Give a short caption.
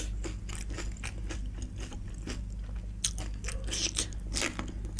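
Close-miked eating sounds: chewing and crunching a mouthful of pani puri.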